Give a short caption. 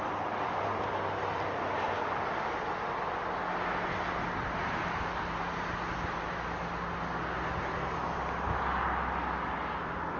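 A car driving past, over a steady low engine hum and constant outdoor background noise.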